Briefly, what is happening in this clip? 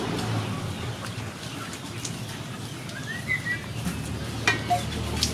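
Bamboo wind chime: hollow bamboo tubes knocking together a few times.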